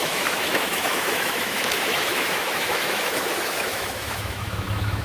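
Small creek flowing over rocks, a steady rushing of water. About four seconds in it cuts off abruptly to the low, steady hum of a truck engine idling.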